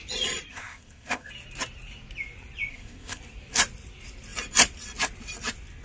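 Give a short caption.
A blade scraping the small scales off a large sea fish, in short irregular rasping strokes.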